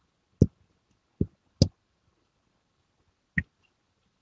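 Four faint, short clicks spread over a few seconds against near silence.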